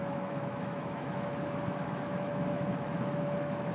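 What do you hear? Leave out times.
Road noise from a vehicle at highway speed among tractor-trailers.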